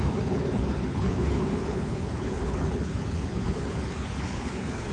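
Steady low rumble of city street traffic, with no distinct events.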